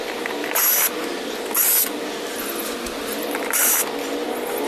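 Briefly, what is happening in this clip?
Cordless DeWalt drill/driver run in four short bursts, its motor whining each time as it backs screws out of a plastic RV fender shroud.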